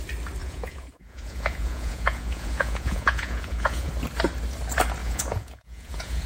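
Doberman puppies suckling at their mother: many soft, wet smacking clicks at an irregular rate of several a second, over a low steady hum. The sound cuts out briefly twice.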